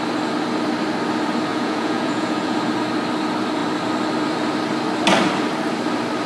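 28" x 96" American Pacemaker engine lathe running, a steady hum and whine from its gear train and 15 hp drive. A single sharp clunk about five seconds in.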